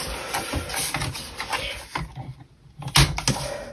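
Sliding-blade paper trimmer in use on laminated plastic: faint scraping and light plastic clicks, then one sharp click about three seconds in.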